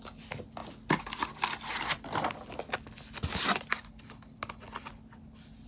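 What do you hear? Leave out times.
Plastic trading-card sleeves (Dragon Shield) rustling and crinkling faintly as cards are slid into them, with small handling clicks.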